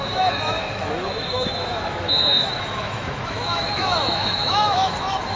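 Wrestling shoes squeaking in short chirps on the mat as two wrestlers scramble, over the background voices of a large hall.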